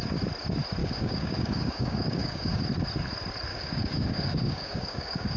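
Sikorsky S-70i Black Hawk helicopter lifting off from the runway: its rotor noise is an uneven low rumble. Over it runs a steady high-pitched insect trill from crickets in the grass.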